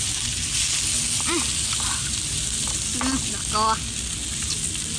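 Fish roasting on an open wood fire: steady sizzling and crackling from the embers. A few brief voice sounds break in over it.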